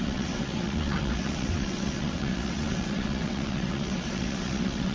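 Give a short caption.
Inside a GO Transit bilevel passenger coach, a steady low rumble and hum as the train rolls and slows into a station.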